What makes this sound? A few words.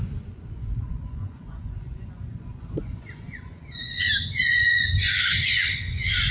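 bird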